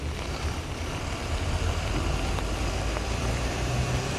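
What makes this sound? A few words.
traffic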